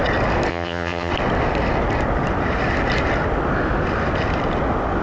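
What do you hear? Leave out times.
Wind buffeting an action camera's microphone: a steady rushing noise, with a fainter higher hiss that comes and goes several times.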